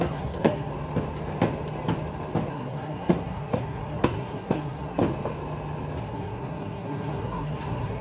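Sharp metal clinks, about two a second, stop a little past halfway, over a steady low mechanical hum.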